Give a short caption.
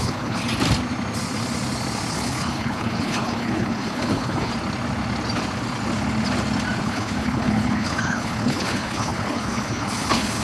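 Mack LEU garbage truck with a Heil Rapid Rail automated side-loader.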